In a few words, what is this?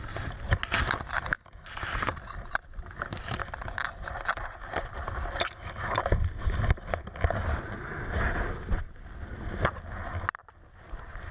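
wind noise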